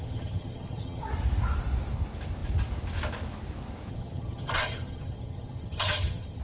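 Aluminium ladder being handled: a few faint knocks, then two sharp metallic clacks about a second apart near the end, over a low rumble of wind on the microphone.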